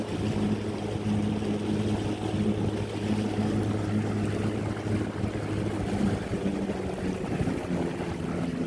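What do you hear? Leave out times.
Small motorboat's engine running steadily under way, with a constant low hum.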